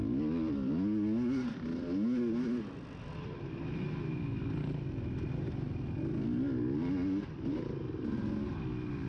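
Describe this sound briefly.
Off-road dirt bike engine working hard through a trail section, revving up and down repeatedly as the throttle is opened and shut.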